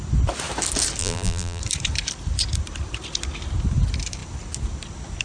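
Light metallic clicks and jingling of loose brass revolver cartridges being handled, scattered and irregular, busiest in the first couple of seconds.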